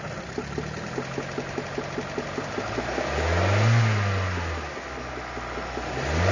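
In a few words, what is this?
car engine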